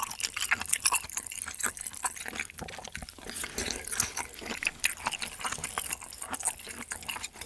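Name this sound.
eating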